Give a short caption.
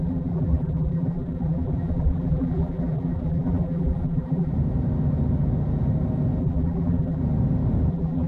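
MAN A23 Lion's City G articulated bus's diesel engine idling steadily while the bus stands still.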